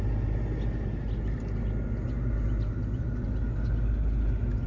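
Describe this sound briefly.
A gill net being hauled in by hand from shallow water.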